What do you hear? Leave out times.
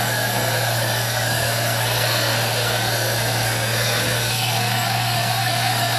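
KONKA hand-held hair dryer running, a steady rush of blown air with a strip of paper fluttering in the airflow, over a steady low hum.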